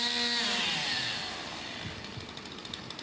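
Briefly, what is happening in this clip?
Chainsaw cutting up a fallen tree trunk, its engine revving hard in repeated bursts as it cuts and dropping back in between.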